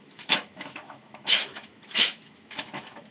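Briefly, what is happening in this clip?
Sharpened kitchen chef's knife slicing through sheets of paper to test its edge.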